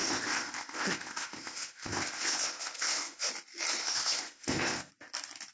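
Clear plastic bags and packing paper crinkling and rustling in irregular handfuls as small parts are unwrapped by hand from a cardboard box.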